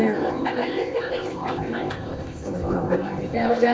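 Several people talking over one another around a table: overlapping conversational chatter.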